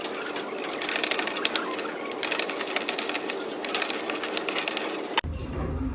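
Pestle grinding and scraping in a porcelain mortar while a magnesium trisilicate mixture is compounded: a rapid, gritty run of clicks and scrapes. It breaks off abruptly near the end.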